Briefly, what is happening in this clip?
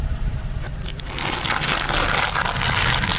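A car tyre rolling slowly over food on asphalt and crushing it: puffed rice cakes and a packaged food bag crunching and crackling.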